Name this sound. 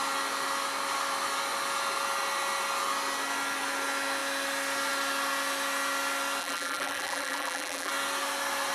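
heat gun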